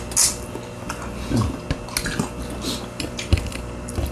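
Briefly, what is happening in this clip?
Close-up eating sounds: chewing, with scattered light clicks of cutlery against dishes.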